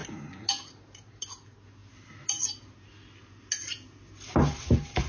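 Scattered light clinks of a kitchen utensil against a dish, then a few dull thumps near the end as the container of dressed arugula is handled.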